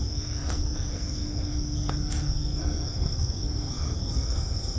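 Crickets trilling steadily, a continuous high-pitched drone, with a couple of faint clicks.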